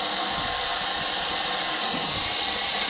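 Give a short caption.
Ridgid cordless drill running under load, a hand-sharpened twist bit cutting a hole through the boat lift's metal frame.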